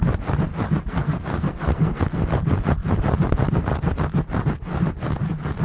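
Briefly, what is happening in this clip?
Fingertips scratching fast and hard on a foam microphone windscreen, right against the mic.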